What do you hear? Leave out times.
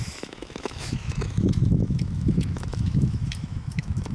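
Hockey skate blades gliding over pond ice while being towed.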